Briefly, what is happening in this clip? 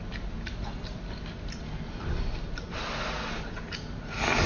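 Close-up eating sounds.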